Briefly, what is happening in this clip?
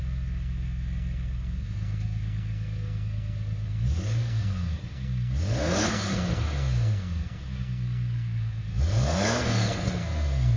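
Toyota Land Cruiser 80-series engine heard at the tailpipe through aftermarket headers and exhaust with the resonator still in place. It idles steadily.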